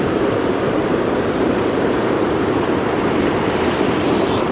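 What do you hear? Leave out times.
Steady rush of a fast river running over rocks.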